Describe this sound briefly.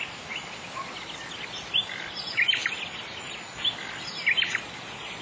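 Songbirds chirping and singing over a steady hiss.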